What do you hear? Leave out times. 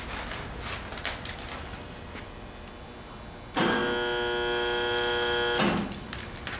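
Thin plastic water-transfer printing film crinkling and crackling as it is handled and laid onto the water of a dip tank.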